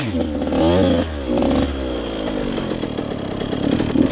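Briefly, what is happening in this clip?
KTM 85 SX two-stroke dirt-bike engine being ridden, revved up and dropped back again and again in quick throttle bursts.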